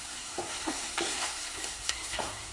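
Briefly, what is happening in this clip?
Clatter of things being handled: a run of short knocks, clicks and rubbing.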